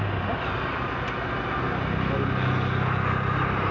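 A running engine's steady low drone, swelling louder for a second or so past the middle.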